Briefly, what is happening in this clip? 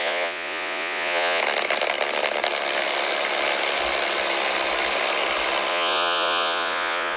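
Small electric motors and plastic gears of radio-controlled toy tractors whirring steadily.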